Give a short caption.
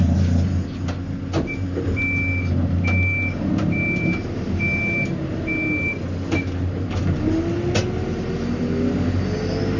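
Hidromek HMK 102S backhoe loader's diesel engine running steadily.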